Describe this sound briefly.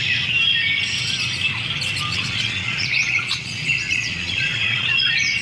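Many birds chirping and calling together: a dense, steady chorus of overlapping short chirps and quick whistled sweeps.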